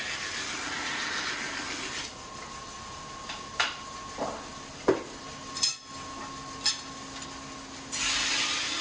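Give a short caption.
Kitchen knife blade being ground on a sharpening stone.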